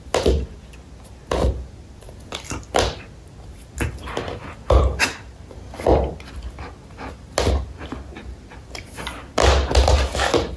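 A hand tapping and scratching on a wooden floor while a Eurasier puppy paws and mouths at it in play: a series of short knocks and scuffles, roughly one a second, with a quick cluster near the end.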